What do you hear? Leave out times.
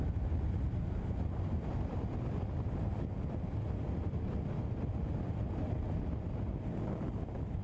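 Wind rushing over the microphone on a Yamaha MT-07 at highway speed, with the bike's parallel-twin engine running underneath as it slows.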